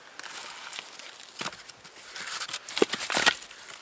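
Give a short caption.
Firewood being cut to length and handled.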